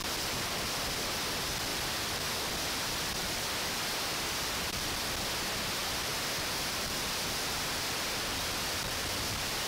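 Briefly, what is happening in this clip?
Wind noise on the microphone from a 2005 BMW F650CS motorcycle at road speed, with the engine's drone and tyre noise underneath.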